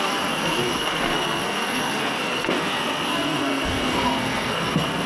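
Forest ambience with a steady high insect drone over a constant hiss, broken by two sharp clicks, one about two seconds in and one about four and a half seconds in.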